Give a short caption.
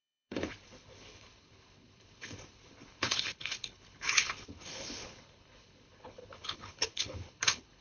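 Handling noise of a retractable tape measure being pulled out and laid along a crocheted cord bag handle.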